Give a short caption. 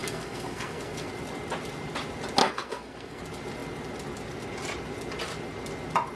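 Scattered clinks and knocks of a pan and cooking utensils.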